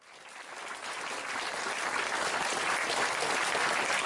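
Audience applauding, starting a moment in after a short gap and growing steadily louder.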